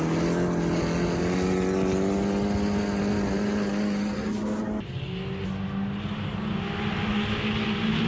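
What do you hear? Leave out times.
Drift cars sliding in tandem: the engines run at high revs, their pitch climbing and falling as they rev, with tyre squeal and skidding.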